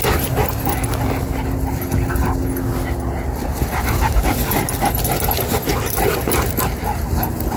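Dogs panting as they play-wrestle on grass, with faint scuffling.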